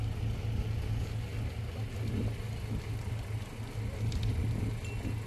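A vehicle engine running steadily with a low, even hum.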